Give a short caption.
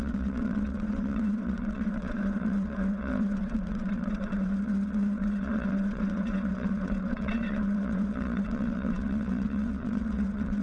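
A bicycle in motion, heard from a handlebar-mounted camera: a knobby mountain-bike tyre rolling on asphalt and wind on the microphone make a steady low rumble with a constant hum.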